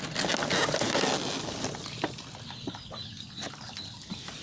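Foam packing peanuts and clear plastic packaging rustling and crinkling as a plant wrapped in plastic is lifted out of a cardboard box. The sharpest crackles come about half a second in, with scattered lighter clicks after.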